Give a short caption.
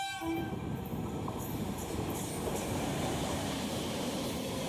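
Rajdhani Express of LHB coaches, behind a WAP-7 electric locomotive, running through a station at speed without stopping.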